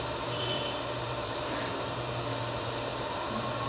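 Steady low hum with hiss, with a marker writing on a whiteboard making faint brief strokes.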